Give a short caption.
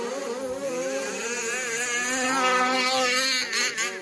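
Several radio-controlled 4WD racing trucks' motors whining, their pitches rising and falling as the trucks accelerate and brake around the track.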